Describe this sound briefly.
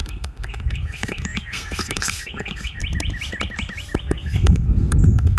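Computer keyboard keys clicking in irregular runs as a message is typed.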